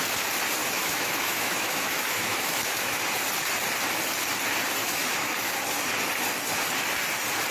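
Shuttle power looms, among them a 4x4 box loom, running together: a loud, steady, dense clatter of many overlapping beats.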